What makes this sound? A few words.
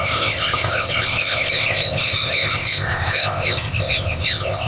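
birds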